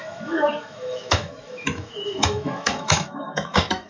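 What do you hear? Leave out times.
Computer keyboard keys clicking as words are typed.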